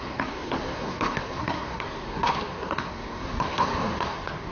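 Wooden beach-racket paddles hitting a small ball back and forth: a rapid run of sharp cracks, about two to three a second at uneven spacing, from more than one game at once.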